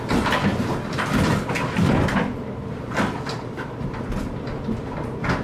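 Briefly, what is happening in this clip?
Scattered knocks, clicks and rustles of a person moving about a room and handling furniture, irregular and spread through the whole stretch.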